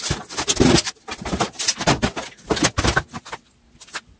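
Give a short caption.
Irregular clicks, knocks and scrapes from handling tools and a toaster oven's sheet-metal casing during reassembly.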